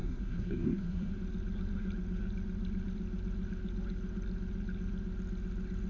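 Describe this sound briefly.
A boat motor running steadily at one pitch.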